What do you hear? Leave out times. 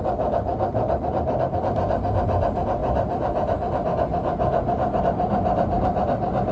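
Rapid, even steam chuffing of a geared Climax locomotive, played by a Soundtraxx Tsunami sound decoder through the speaker of a G-scale Bachmann Climax as it runs.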